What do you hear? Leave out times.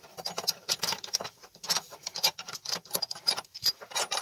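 Hand tools clinking and knocking on small-engine parts during disassembly of a Briggs & Stratton lawn mower engine.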